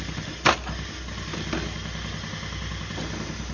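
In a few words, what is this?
vehicle engine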